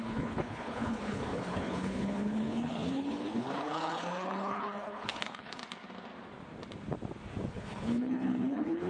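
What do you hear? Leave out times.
Exotic sports-car engines revving and driving past.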